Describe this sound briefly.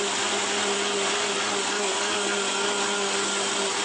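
Orpat 1600-watt blender motor, rated 22,000 rpm, running flat out and grinding a wet paste in its steel jar.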